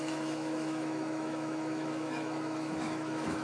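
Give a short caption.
A steady electrical hum.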